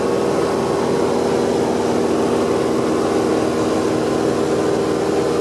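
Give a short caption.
Single-engine light aircraft's engine and propeller running at a steady cruise drone, heard from inside the cockpit.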